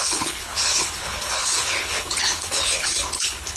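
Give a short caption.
Mouth sounds of someone eating stir-fried green chillies and century eggs: irregular wet clicks and smacks of chewing, over and over.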